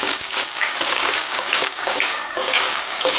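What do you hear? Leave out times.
Freshly added sliced raw onions sizzling in about a cup of hot oil in a kadhai.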